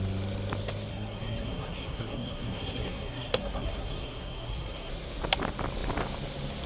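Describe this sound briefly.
BMW 02-series race car's four-cylinder engine running hard under racing load, heard from inside the cabin.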